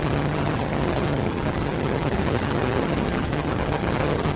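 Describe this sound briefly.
FPV racing quadcopter's motors and propellers buzzing, the pitch rising and falling with throttle.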